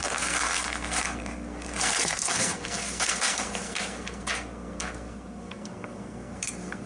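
Rustling and crinkling handling noise in several bursts, followed by a few short, sharp clicks near the end.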